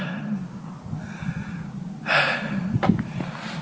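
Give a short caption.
A man breathing hard and out of breath after jogging.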